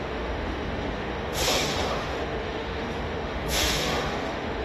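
A man's sharp exhalations of effort, two of them about two seconds apart, one with each push of the hips up during the exercise.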